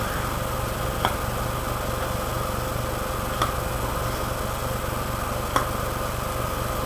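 Steady electrical hum and hiss with a faint sharp click about every two seconds, three times in all.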